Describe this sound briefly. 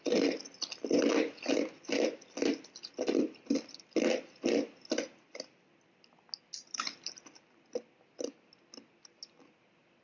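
Close-miked gulping as iced Sprite is drunk from a glass mug.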